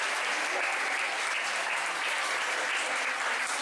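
Large audience of students applauding steadily.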